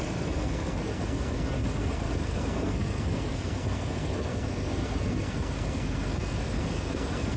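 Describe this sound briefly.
Boat engine running steadily while under way, with a low rumble of wind on the microphone.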